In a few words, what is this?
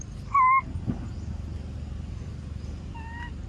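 monkey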